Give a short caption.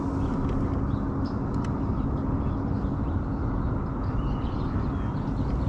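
Steady low rumble with a faint constant hum, and scattered faint bird chirps above it.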